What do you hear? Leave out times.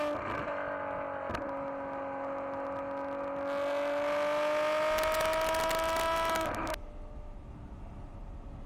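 Ferrari F12 Berlinetta's naturally aspirated V12 heard at the exhaust tips with its exhaust valves held open, accelerating hard.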